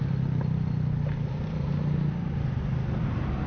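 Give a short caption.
Road traffic passing close by: cars and motorcycles going by one after another over a steady low rumble from riding.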